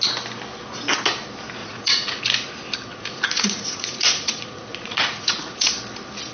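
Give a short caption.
Crab legs being cracked open and picked apart while eating.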